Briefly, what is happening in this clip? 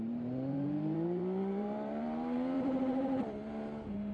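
2024 Yamaha Tracer 9 GT's three-cylinder engine through its stock exhaust.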